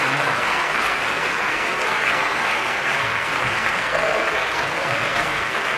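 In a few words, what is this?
applause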